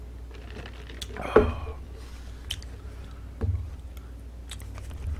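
Sounds of eating fast food at a table: a short vocal sound about one and a half seconds in after a sip of cola through a straw, then light knocks as the paper cup and food are handled, and paper wrappers crinkling as fries are picked up near the end.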